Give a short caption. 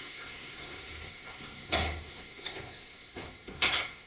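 Onions and spices frying in oil in a metal pressure cooker, sizzling with a steady hiss while a steel spoon stirs them. The spoon scrapes and clinks sharply against the pot a few times.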